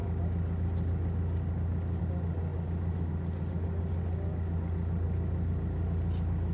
berlin wall route, plaueninsel ferry in the afternoon, 30/08/09